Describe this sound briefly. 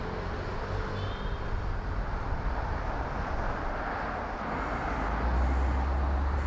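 City street traffic: cars driving past with engine and tyre noise.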